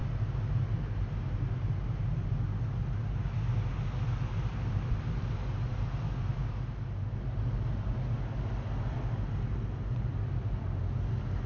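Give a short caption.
Wind buffeting the microphone as a steady low rumble, with small river waves washing and a hiss that swells and fades a couple of times.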